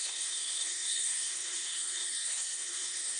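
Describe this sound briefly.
Makita angle grinder with a thin cut-off disc cutting through steel flat bar.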